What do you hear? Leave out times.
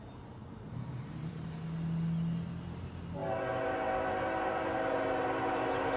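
A low rumble builds.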